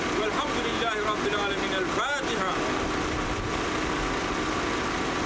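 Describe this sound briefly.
A car engine idling steadily.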